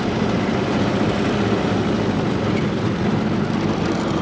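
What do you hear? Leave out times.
TKS tankette's engine running steadily.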